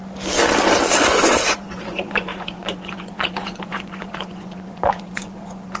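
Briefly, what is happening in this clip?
Close-miked eating of thick udon noodles.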